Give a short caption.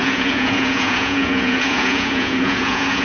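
Small electric drum concrete mixer running, a steady motor hum over a constant churning noise of the mix tumbling in the drum.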